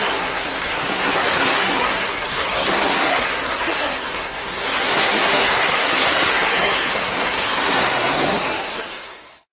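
A rushing, surf-like noise that swells and ebbs every few seconds, then fades out quickly shortly before the end.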